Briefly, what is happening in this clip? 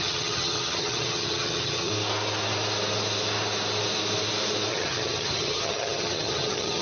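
Steady drone of a 5-axis CNC router's spindle milling wood.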